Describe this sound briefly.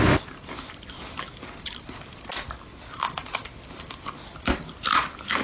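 A pot of galbitang broth with glass noodles and green onion boiling hard and being stirred with chopsticks, a loud steady bubbling over a faint hum.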